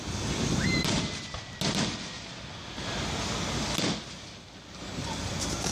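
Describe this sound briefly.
Aerial firework shells bursting.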